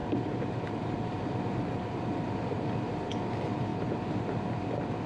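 Steady background hum, with a few faint soft taps and rustles as a rubber inner tube is tucked by hand into a 10-inch scooter tire on its hub motor.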